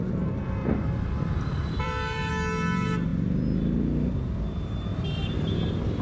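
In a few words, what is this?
motorcycle traffic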